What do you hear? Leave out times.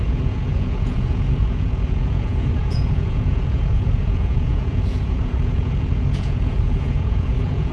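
Tram running noise heard from on board: a steady low rumble.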